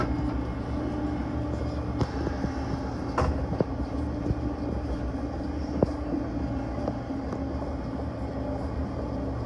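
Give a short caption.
Vitória a Minas passenger train running along the track, heard from on board.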